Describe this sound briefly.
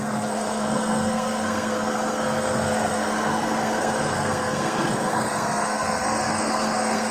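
Heavy truck's diesel engine running steadily under load as it hauls an excavator on a lowboy trailer up a gravel road.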